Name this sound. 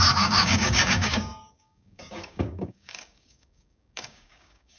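hand saw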